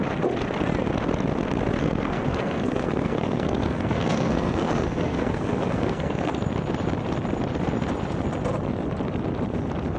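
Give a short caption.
Steady rushing noise of wind across the microphone and water streaming along the hull of a Maxi72 racing yacht sailing fast.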